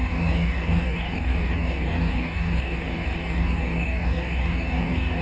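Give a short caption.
Van's RV-7 light aircraft in flight, its piston engine and propeller making a steady drone with a low rush of air over the wing-mounted microphone.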